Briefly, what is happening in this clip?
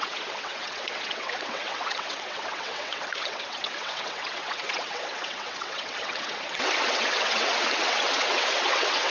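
River water running in a steady rush, with a few faint ticks and splashes.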